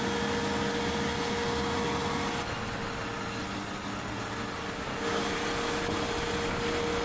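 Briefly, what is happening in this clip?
Sawmill band saw running and cutting timber.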